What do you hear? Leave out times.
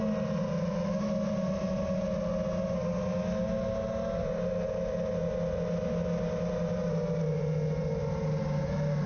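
FPV quadcopter's brushless motors and propellers whining loudly in flight, heard from the drone's own camera.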